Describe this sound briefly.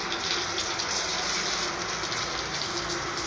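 Water from a garden hose spraying steadily onto a dog being bathed, with a constant gushing hiss.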